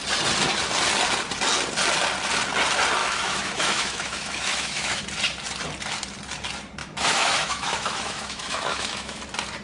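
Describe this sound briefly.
Aluminium foil crinkling and crackling continuously as it is folded and crimped by hand into a tight double-wrapped parcel.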